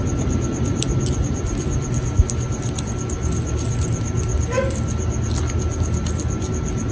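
Yellow-naped amazon parrot cracking and nibbling pistachios from a food bowl: scattered faint beak clicks and crunches. A steady high-pitched chirring trill runs underneath, and a short squeaky call sounds about four and a half seconds in.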